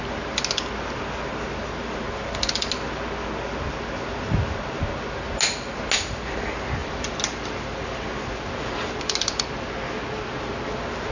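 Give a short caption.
Click-type torque wrench ratcheting in short bursts as it tightens intake manifold bolts on a Chevy 350 small-block.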